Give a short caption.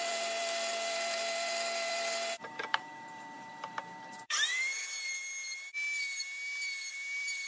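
A string of short power-tool clips joined by abrupt cuts: an electric motor-driven horizontal boring machine running with a steady whine, and a red electric drill spinning wooden stock through a cutting block to shave it into a round dowel.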